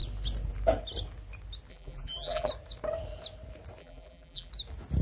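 Pet rats with a litter of newborn pups squeaking: short, high-pitched squeaks scattered through, with one longer wavering squeak near the middle. A soft thump near the end.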